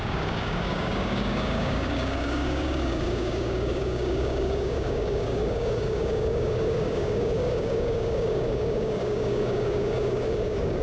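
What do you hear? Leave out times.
A Honda parallel-twin motorcycle under way, heard from the rider's seat over a steady rush of wind.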